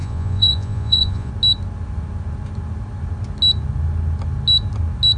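Canon imageCLASS MF743Cdw touchscreen giving a short, high beep for each key press as a PIN code is entered. Seven beeps: four about half a second apart, a pause of about two seconds, then three more.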